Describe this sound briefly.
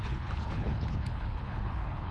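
Steady low wind rumble on the microphone, with a few short water splashes as a hooked chain pickerel thrashes at the side of the kayak.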